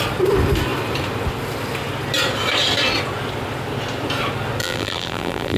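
A metal ladle scraping and knocking against the inside of an aluminium pressure cooker as the cooked yam curry is stirred and scooped, in two short bouts, the second near the end.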